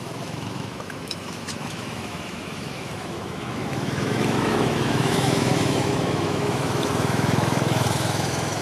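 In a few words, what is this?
vehicle engine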